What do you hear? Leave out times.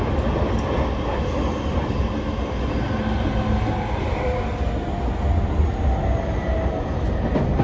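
Inside a JR East E231-series 0 electric commuter car slowing for a station: the traction motors' whine falls steadily in pitch over the rumble of the wheels, with a spell of rail-joint clatter.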